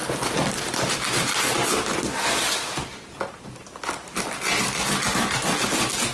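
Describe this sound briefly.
A pocket knife slitting the packing tape along a cardboard box's seams in scratchy tearing strokes.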